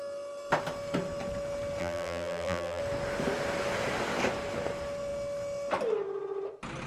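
Sand and dirt pouring out of a toy dump truck's tipped bed into a muddy pit: a rushing hiss with scattered clicks starting about half a second in, over a steady whine. The whine drops in pitch and cuts off near the end, and an engine-like hum starts just after.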